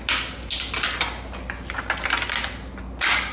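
Metal tweezers picking through a small clear plastic container of rhinestones: a run of light, irregular clicks and rattles, with the loudest click near the end.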